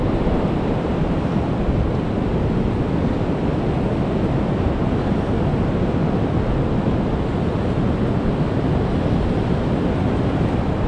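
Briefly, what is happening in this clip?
Steady wind rushing over the microphone, mixed with the wash of surf on the beach: a continuous low, even noise.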